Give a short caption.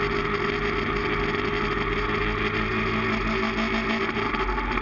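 Datsun 260Z race car's 2.6-litre straight-six engine pulling hard under full throttle, heard from inside the cabin.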